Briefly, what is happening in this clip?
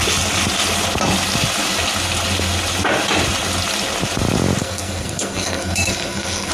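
Sliced onions sizzling in hot oil with whole spices in a kadai, being fried until reddish.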